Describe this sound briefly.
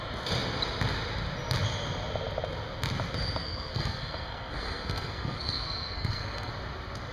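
Basketball bouncing repeatedly on a hardwood gym floor during a shooting drill, with sneakers squeaking on the court now and then.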